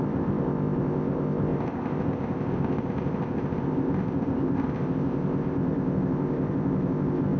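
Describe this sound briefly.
Steady drone of a jet airliner's engines and rushing airflow, heard from inside the passenger cabin in flight, with a faint steady hum in it.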